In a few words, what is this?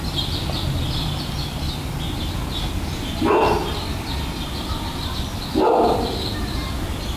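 dog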